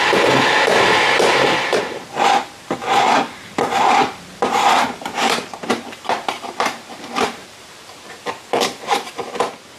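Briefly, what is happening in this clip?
A heat gun's fan blowing a steady hiss in stretches, alternating with a putty knife scraping and chipping softened old glazing putty out of a wooden glass door's rebates in short clicks and scrapes.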